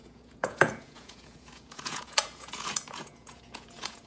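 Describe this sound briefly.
Cooked spaghetti squash being scraped out of its shell, with scraping, rustling and tapping and knocks against a stainless steel bowl.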